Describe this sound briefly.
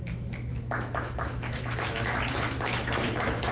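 A small audience applauding.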